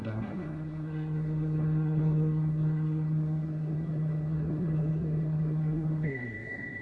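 Microwave oven running with a steady low hum, which stops about six seconds in. Its single beep of about a second follows, then a clunk.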